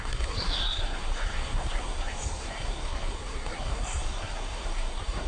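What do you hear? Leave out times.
Lakeside outdoor ambience: a steady low rumble with small birds chirping.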